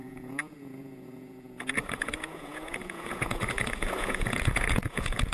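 Snowmobile engine running steadily, then revving as it takes up the tow rope. From about one and a half seconds in, a plastic sled scraping and rattling over icy snow takes over, growing louder as the sled picks up speed.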